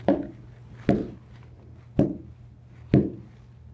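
Wooden chess pieces set down on a board, four separate knocks about a second apart as the pieces are moved back to an earlier position.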